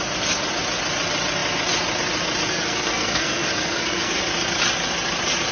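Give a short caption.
A vehicle engine idling with a steady hum over a constant background hiss of traffic, with a few faint clicks.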